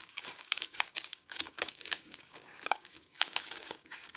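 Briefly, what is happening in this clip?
Colored origami paper crinkling and rustling as fingers fold and crease it, many small quick crackles.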